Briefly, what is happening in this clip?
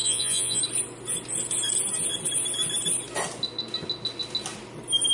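Steady high hiss over a low electrical hum from running veterinary dental equipment.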